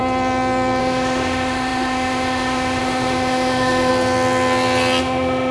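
Thickness planer running with a steady high motor whine while its cutterhead planes a board fed through it. A hissing cutting noise stops abruptly a little over four and a half seconds in as the board clears the knives, and the motor keeps whining. The machine is very loud.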